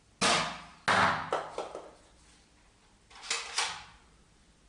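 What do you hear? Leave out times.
Nerf Zombie Strike Sidestrike, a single-shot spring-powered foam-dart pistol, being primed and fired over and over.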